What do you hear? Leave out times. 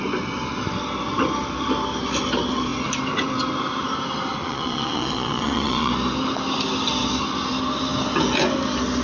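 Komatsu PC130 hydraulic excavator's diesel engine running steadily under load as it digs sand and swings to dump it into a truck.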